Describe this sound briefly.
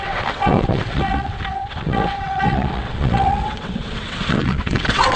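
Mountain bike descending a rough snowy trail.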